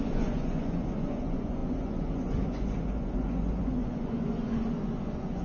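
NefAZ 5299-40-52 city bus underway, heard from inside the passenger cabin: a steady engine drone with road noise, holding an even speed.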